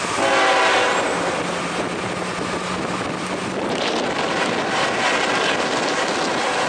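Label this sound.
freight train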